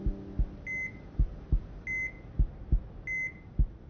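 Hospital patient monitor beeping three times, about every 1.2 seconds. Between the beeps are four double heartbeat thumps (lub-dub) at the same slow pace.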